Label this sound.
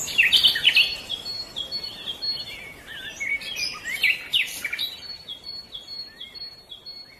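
bird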